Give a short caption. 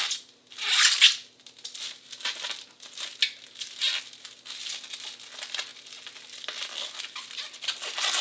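Plastic cling film crinkling as it is gathered and wrapped around a pile of shredded vegetables.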